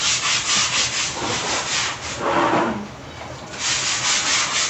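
Stiff scrub brush worked back and forth over a wet tiled floor in quick, even strokes, about four a second, pausing briefly about three seconds in before the scrubbing resumes.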